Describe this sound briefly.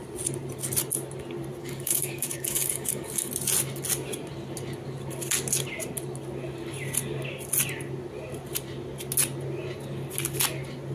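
Small kitchen knife peeling and chopping a red onion held in the hand, making many sharp, irregular crisp clicks as the blade cuts through, with pieces dropping into a small steel bowl. A steady low hum runs underneath.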